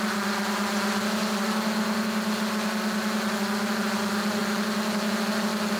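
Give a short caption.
DJI Mavic 2 quadcopter's motors and propellers humming loud and close, heard from a camera mounted on top of the drone.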